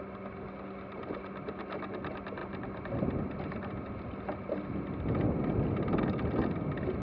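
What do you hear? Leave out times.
A sailboat's small inboard engine running steadily at idle, a low even hum.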